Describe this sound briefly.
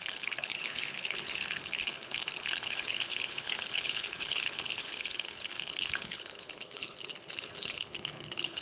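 Anchovies deep-frying in hot oil.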